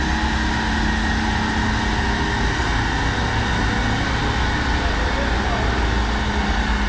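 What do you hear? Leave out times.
Car engine idling steadily on a chassis dynamometer between runs, with no revving, under the steady rush of the dyno's large cooling fan.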